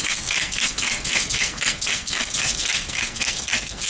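Disposable black peppercorn grinder twisted by hand, grinding peppercorns with a rapid run of gritty clicks, about five or six a second.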